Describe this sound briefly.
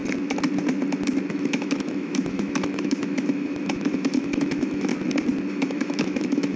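Typing on a computer keyboard.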